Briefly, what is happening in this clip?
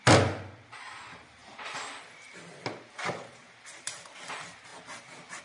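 Large kitchen knife cutting raw chicken on a plastic cutting board.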